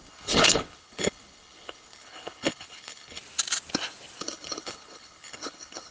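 Golf driver swinging through: a brief rush of air over the microphone of a camera mounted on the club's shaft about half a second in, the loudest sound. Scattered light clicks and knocks follow as the club is set down behind a teed ball.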